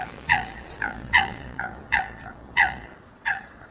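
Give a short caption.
A bird calling.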